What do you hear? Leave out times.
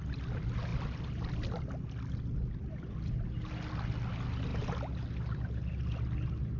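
Water splashing and sloshing around a person floating in a buoyancy vest, over a steady low hum.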